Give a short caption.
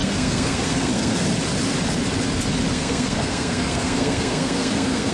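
Passenger railway coach running at speed, its wheels clattering over the rails, heard through an open coach window.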